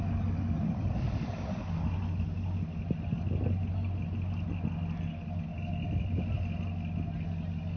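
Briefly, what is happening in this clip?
Engine of a 1940s coupe hot rod running at low speed as the car rolls slowly past.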